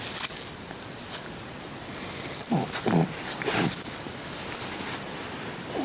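A baby of about three months makes a few short grunting vocal sounds, gliding up and down in pitch a little after halfway, while a toy rattle is shaken in short bursts of high rattling.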